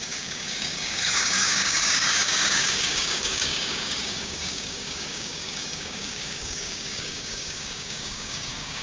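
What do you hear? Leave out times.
Battery-powered Plarail toy train, a Tobu 70090 series THLiner model, running on plastic track: a steady whirring gear motor with a fine rattle of wheels on the rails.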